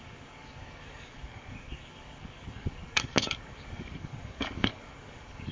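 Handling noise around the axe head on the workbench: a low background rumble broken by two pairs of sharp clicks or taps in the second half.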